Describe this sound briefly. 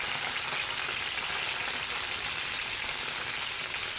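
Mackerel pieces and garlic frying in hot oil in a nonstick pan: a steady sizzle.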